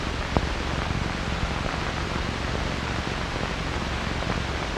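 Steady hiss of an old film soundtrack, with a sharp click about half a second in and a few faint ticks.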